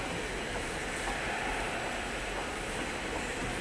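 Steady background noise of a large indoor hall, an even continuous hum with no voices standing out, and one faint tap shortly after the start.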